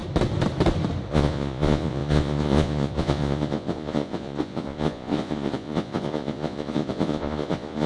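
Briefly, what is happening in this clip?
Aerial fireworks display.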